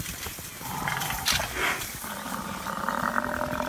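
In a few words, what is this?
lion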